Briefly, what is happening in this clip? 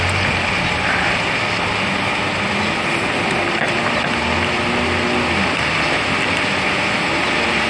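Hard plastic and metal bite-indicator parts clicking and tapping against a plastic lid as they are handled and screwed together.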